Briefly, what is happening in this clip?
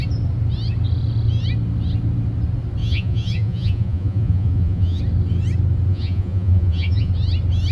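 Small birds chirping.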